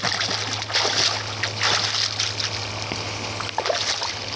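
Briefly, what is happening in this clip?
A hooked steelhead thrashing and splashing at the water's surface as it is played on a rod, in irregular bursts of splashes. A steady low hum runs underneath.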